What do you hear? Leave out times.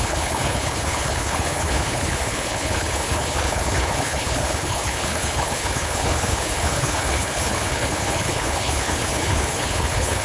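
Steady rumble and hiss of air moving through ductwork from a running HVAC system, even and unchanging throughout.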